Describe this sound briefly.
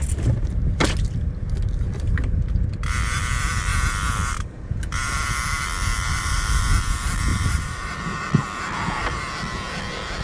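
Fishing reel's drag buzzing as a hooked blue catfish pulls line.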